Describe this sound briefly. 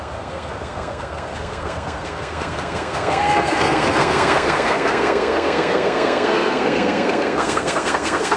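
EBT steam locomotive approaching and passing, growing louder as it nears.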